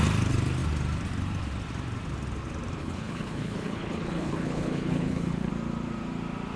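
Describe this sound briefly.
Motor traffic on a city street.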